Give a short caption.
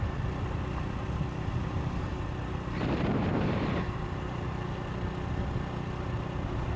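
Motorbike running steadily on the road, with a dense low rumble of engine and road noise throughout.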